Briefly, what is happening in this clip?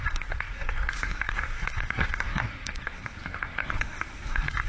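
Mountain bike rolling fast down a loose, rocky trail: tyres crunching and crackling over stones and the bike rattling, with harder knocks a few times. A steady low wind rumble sits on the microphone underneath.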